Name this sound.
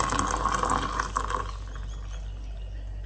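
pouring coffee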